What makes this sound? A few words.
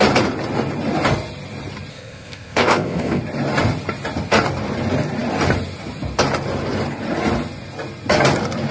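machinery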